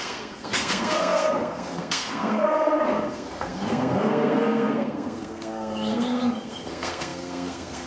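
Cattle mooing, several animals calling one after another with the calls overlapping, plus a few sharp knocks in the first two seconds.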